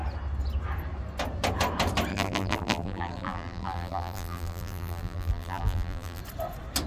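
Dogs yipping, whimpering and barking in short bursts over a steady low rumble. A quick run of sharp knocks or clatters comes about a second in and lasts over a second, with two more near the end.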